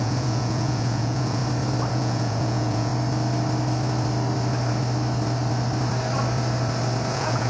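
Loud, steady machinery hum of an ammonia refrigeration engine room, a deep even drone with fainter higher tones over it.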